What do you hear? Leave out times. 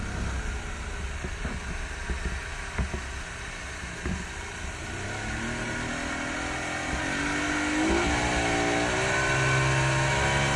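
Yamaha 200 outboard motor pushing a speedboat, under wind buffeting and rushing water.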